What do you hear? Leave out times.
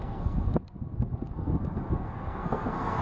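Road traffic passing.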